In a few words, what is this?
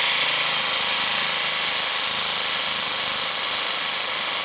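air hammer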